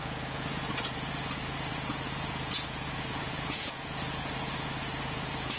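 Air2G2 turf aerator's engine and air compressor running steadily, with two short loud hisses of compressed air about two seconds apart as it blasts air into the turf through its probes.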